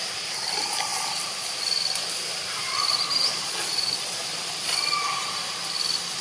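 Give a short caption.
Insects chirping in the forest, a short high chirp repeating at an even pace.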